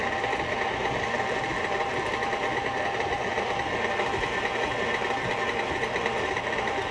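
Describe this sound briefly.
KitchenAid Classic stand mixer running steadily, its flat beater creaming softened butter with agave syrup in a stainless steel bowl.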